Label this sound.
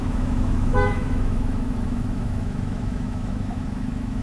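motor vehicle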